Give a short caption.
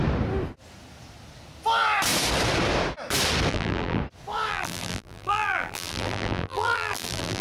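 Civil War field cannons firing, one loud boom after another: about a dozen shots, each with a long fading rumble. Each rumble is cut off abruptly as the next shot starts.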